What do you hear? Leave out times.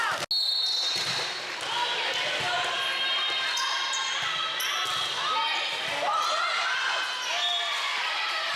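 Players and spectators talking and calling out in a large gym, with the sharp hits of a volleyball during a rally.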